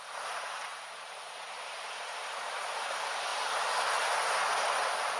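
Small sea waves washing up a sandy beach and drawing back: a hiss of surf that swells briefly about half a second in, then builds to its loudest near the end before easing off.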